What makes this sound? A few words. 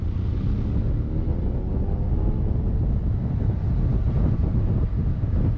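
motorcycle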